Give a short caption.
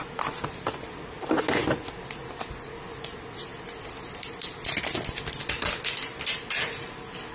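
Handling noise from a smartphone's retail box being opened: the box, its lid and the inner tray knock, scrape and click.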